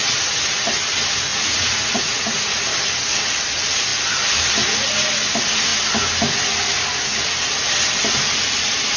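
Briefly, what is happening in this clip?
Chopped onions sizzling steadily in hot oil in a kadai (wok), being lightly fried.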